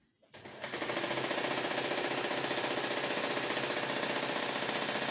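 Electric sewing machine stitching at a fast, steady speed, the needle running in a rapid even rhythm. It starts up about half a second in and runs without a break.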